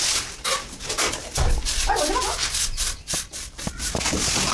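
Wooden float and steel trowel scraping and rubbing over fresh cement plaster on a brick wall, with a few sharp knocks of the tools against the wall.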